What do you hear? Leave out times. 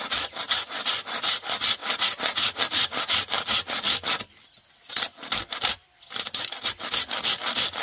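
Handsaw cutting through a green bamboo culm near its base.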